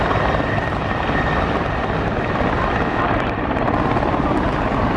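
Large military transport helicopter hovering low: a steady, loud roar of rotor and turbine with a thin, high turbine whine running through it.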